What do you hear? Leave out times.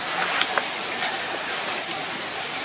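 Steady high-pitched drone of insects in forest, a constant thin tone over a hiss.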